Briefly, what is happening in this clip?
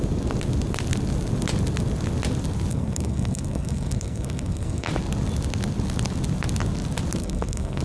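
Wood fire crackling in a fireplace.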